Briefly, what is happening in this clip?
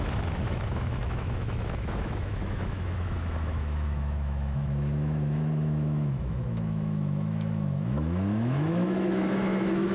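Can-Am Maverick X3's turbocharged Rotax three-cylinder engine breathing through an Evolution Powersports full exhaust, driven at low speed. The engine note rises and falls a few times, dips again later.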